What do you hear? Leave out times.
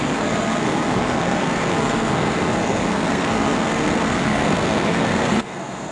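Steady machinery roar of a steam locomotive running on the rollers of a locomotive testing plant, a dense even noise with no beat.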